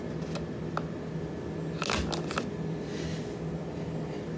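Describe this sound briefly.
Scattered small plastic clicks and taps from handling a green fiber optic connector at a plastic wall outlet.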